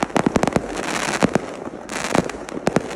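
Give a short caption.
Fireworks going off overhead: a dense, irregular barrage of sharp bangs and crackles, the reports overlapping with no break.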